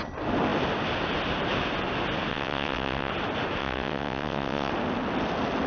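Wind rushing over the microphone of a camera carried by a paraglider pilot in flight: a loud, steady rush, with heavier gusts in the first half-second.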